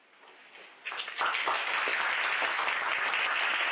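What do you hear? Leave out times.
Audience applauding.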